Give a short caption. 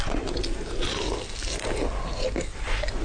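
Frozen ice being bitten and chewed, with many sharp, irregular crunches and cracks.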